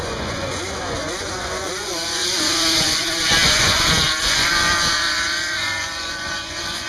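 ATV (quad) engines revving at full throttle in a sand hill drag race. One quad passes close by and is loudest about three and a half seconds in, then its engine holds a steadier pitch as it climbs away.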